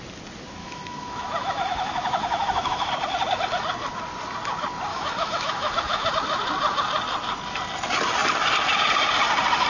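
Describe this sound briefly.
Electric motor and gear train of an Axial SCX10 RC rock crawler whining as it crawls over rock, the pitch rising and falling with the throttle.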